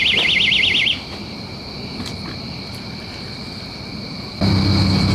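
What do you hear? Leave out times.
Night insects such as crickets trilling steadily on two high, even tones.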